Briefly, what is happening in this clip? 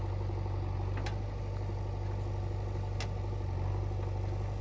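Diesel engines of a JCB backhoe loader and farm tractors running steadily at idle, with a few scattered sharp knocks.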